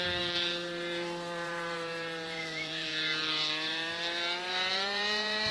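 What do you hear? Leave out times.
Model airplane's SC 25 two-stroke glow engine in flight, a steady buzzing note that slides down and back up in pitch as the plane passes and turns.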